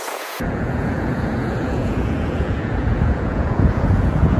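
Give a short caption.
Skateboard wheels rolling on rough concrete.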